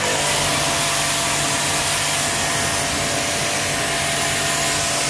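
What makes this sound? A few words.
pressure washer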